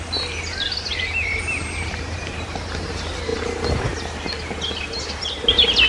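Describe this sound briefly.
Woodland birdsong: several small birds chirping and singing through the whole stretch.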